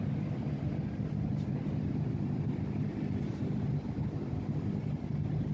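Steady city traffic hum rising from the busy streets far below, a constant low drone with no distinct events.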